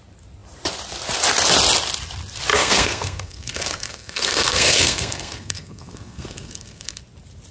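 Crinkly rustling and crunching in a few irregular bursts from someone moving about over dry leaves and snow close to the microphone.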